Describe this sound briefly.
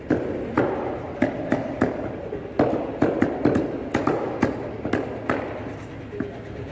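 A butcher's cleaver chopping chicken on a wooden log block.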